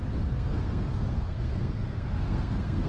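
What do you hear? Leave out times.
Road traffic: a steady low rumble of passing vehicles, growing slightly louder.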